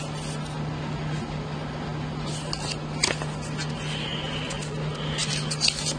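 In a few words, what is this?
paper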